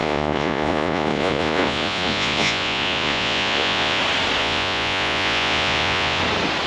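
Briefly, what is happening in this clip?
Pickup truck plowing heavy wet slush with its front blade: a steady rush of slush and tire noise over a low engine hum.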